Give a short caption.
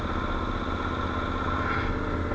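A faint, steady engine hum.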